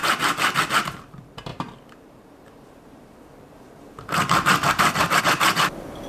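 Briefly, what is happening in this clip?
Green yuzu peel scraped back and forth on a box grater.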